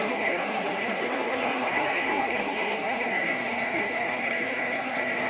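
Steady whirring of small electric motors, a held high whine over an even hiss.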